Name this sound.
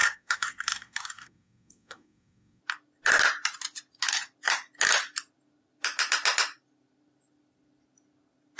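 slime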